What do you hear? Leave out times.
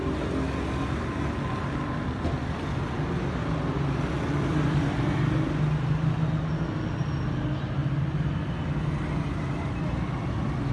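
Busy street traffic: motor vehicle engines running and passing close by in a steady, loud din.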